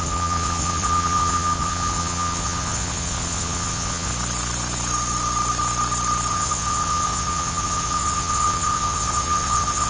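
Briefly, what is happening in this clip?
A steady high-pitched electrical whine with a low hum and hiss underneath, unchanging throughout, with no game or crowd sounds standing out. It is typical of interference on an old videotape recording's audio track.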